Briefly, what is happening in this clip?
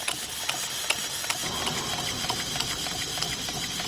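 Stuart James Coombes model vertical steam engine running on live steam: a fast, even clatter of its valve gear and exhaust beats over a steady hiss of steam.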